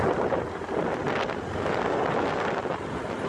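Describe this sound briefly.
Wind rushing over the microphone of a moving motorcycle, with the motorcycle's running noise underneath at a fairly steady level.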